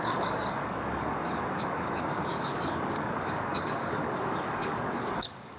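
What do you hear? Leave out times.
A small songbird chirping over a steady background rush with a low hum.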